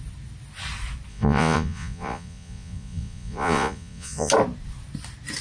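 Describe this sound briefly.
Handling noise: a few short rubbing scrapes as the bowl of seasoned chicken pieces is handled on the counter.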